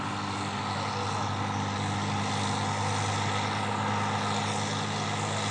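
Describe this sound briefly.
John Deere farm tractor's diesel engine pulling hard under load as it drags a weight-transfer pulling sled, a loud steady drone.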